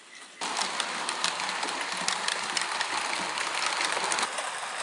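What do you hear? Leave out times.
Model railway train running on its track.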